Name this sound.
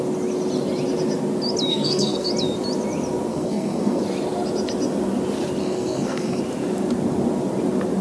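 songbird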